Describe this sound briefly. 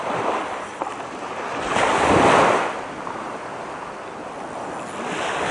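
Small waves washing up onto a sandy beach.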